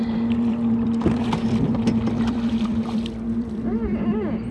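Water splashing and short knocks as a catfish is netted beside a small boat, over a steady low hum.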